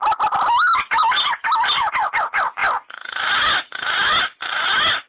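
Green pigeon (punai) call played as a hunting lure: a quick run of whistled notes warbling up and down, then three harsh rasping notes. Loud and distorted.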